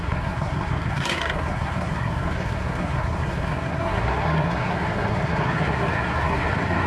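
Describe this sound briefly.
Boat engine of an OMC Cobra sterndrive running on the trailer, on a flushing hose, with the propeller spinning, as a test run after installing a replacement lower unit.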